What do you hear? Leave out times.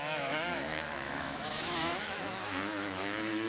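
KTM motocross bike engines revving hard on a dirt track, the pitch swinging up and down quickly as the throttle is worked.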